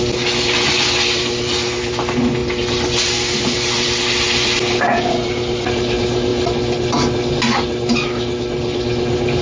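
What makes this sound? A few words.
frying food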